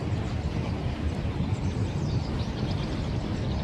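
Outdoor ambience: a steady low background rumble, with faint high bird chirps scattered through the second half.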